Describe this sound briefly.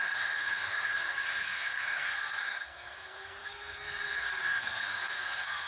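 Beekeeper's smoker hissing steadily as it blows thick smoke.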